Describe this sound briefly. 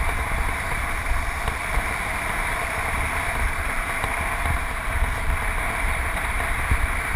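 Wind rushing over the microphone and tyre and road rumble from a road bike rolling along asphalt: a steady noise with a strong low rumble underneath.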